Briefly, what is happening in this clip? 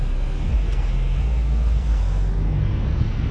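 A car driving through city streets.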